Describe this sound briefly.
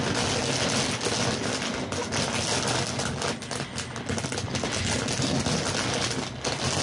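Plastic mailing bag crinkling and rustling as it is handled and opened, a dense, irregular run of crisp crackles and clicks.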